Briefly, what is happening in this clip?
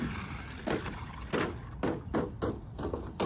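Arrma Mojave 4S RC truck crashing after a jump.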